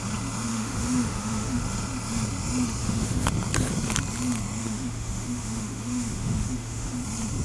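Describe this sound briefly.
Tractor engine running steadily while it works a Metal Fach front-loading bale wrapper.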